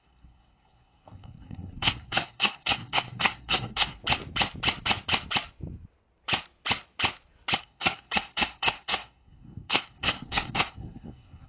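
VFC HK416 airsoft electric gun (AEG) firing three strings of rapid single shots, about four to five a second: a long string of about three and a half seconds, a second of about three seconds, and a short one of about a second.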